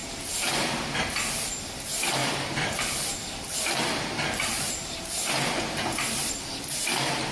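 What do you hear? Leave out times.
Fully automatic paper lunch box forming machine running in steady cycles of about 38 a minute.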